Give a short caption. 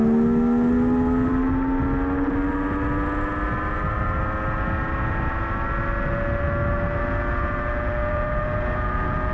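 Nanrobot LS7+ electric scooter's hub motors whining while riding at speed.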